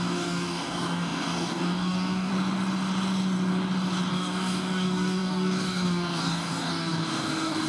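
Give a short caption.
Claas Jaguar forage harvester running under load, chopping grass and blowing it out of its spout into a trailer, with the tractor working alongside. A loud, steady drone with a strong hum that dips slightly in pitch a few times.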